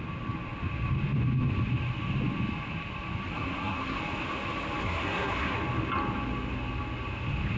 Portbou, Girona, España - Olas por un tubo
Olas del mar y viento grabado por un micro de contacto.